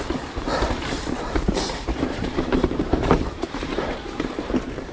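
Electric mountain bike rolling fast over a rocky, gravelly trail: the tyres crunch over stones and the bike rattles with many small, irregular knocks.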